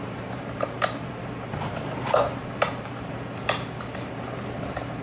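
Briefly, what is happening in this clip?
Gloved fingers handling a small die-cast metal toy car: sparse, irregular light clicks and taps, a few sharper ones, over a faint steady hum.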